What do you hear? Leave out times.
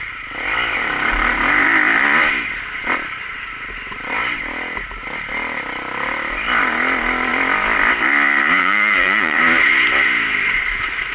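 Motocross bike engine heard from on board, revving hard and falling back again and again as the bike rides the trail.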